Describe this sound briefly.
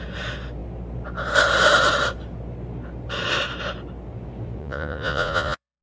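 Heavy-breathing meme audio: a person panting in short, quick breaths, with one longer, louder gasping breath in each pass.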